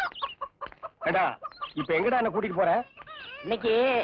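Domestic hens clucking, mixed with people's voices.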